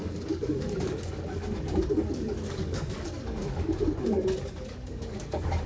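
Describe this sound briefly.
Several Buchón Gaditano pouter pigeons cooing continuously, their low, wavering coos overlapping, over a steady low hum.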